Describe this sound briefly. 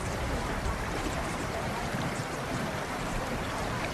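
Cave water ambience: steady flowing water with scattered faint drips.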